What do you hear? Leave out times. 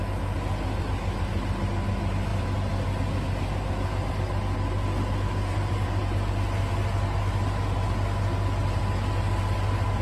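Narrowboat's inboard diesel engine running steadily at cruising speed with a constant low hum, inside a brick canal tunnel.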